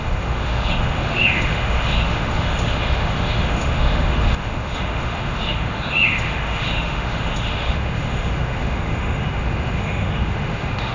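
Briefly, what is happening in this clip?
Outdoor ambience.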